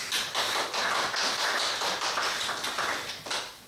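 Audience applauding: many hands clapping, fading out shortly before the end.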